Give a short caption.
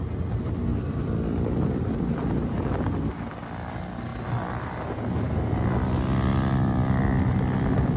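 Motorcycle engines of a group ride running and revving, the pitch climbing and dropping in repeated revs.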